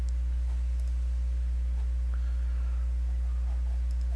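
Steady low electrical hum with fainter higher overtones, mains hum picked up in the recording's microphone chain.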